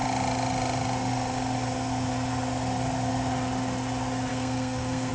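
Panasonic DVD-S35 spinning a disc: a faint motor whir over a steady low hum, easing off after the first second or so. The player won't read any disc, only spinning it up, slowing and stopping, a fault the owner puts down probably to the optical pickup or the spindle motor.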